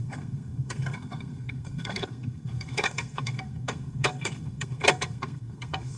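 Irregular small clicks and taps of a microscope's lamp housing being handled and closed up by hand after a bulb change, the sharpest click about five seconds in, over a low steady hum.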